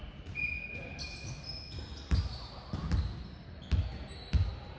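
A ball bounced again and again on a hard gym floor, a thud about every three-quarters of a second through the second half, with a few short high squeaks earlier.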